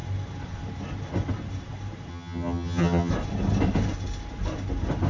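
Interior running noise of the Sunrise Express sleeper train, a 285-series electric train, heard inside a sleeping compartment: a steady low rumble with a few soft knocks from the wheels and carriage.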